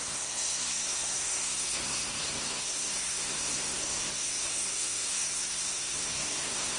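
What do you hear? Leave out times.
Shop vacuum running steadily with its nozzle at the cutting tool, together with a lathe boring and facing a fibre-reinforced phenolic gear blank.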